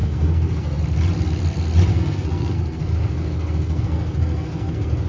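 Demolition derby trucks' engines running with a steady low rumble as the trucks drive slowly into position. There is a brief sharper noise about one and a half seconds in.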